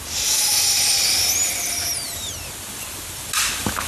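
A faint sip from a glass flute of sparkling grape drink: a soft airy hiss lasting about two seconds, then a short click about three and a half seconds in.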